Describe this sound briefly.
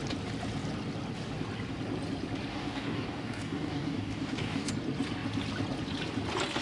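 A sailing yacht's engine running steadily under way, with water rushing along the hull.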